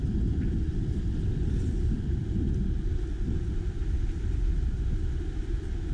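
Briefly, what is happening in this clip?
Wind buffeting the microphone during a mountain-bike ride: a loud, steady low rumble with no clear pitch.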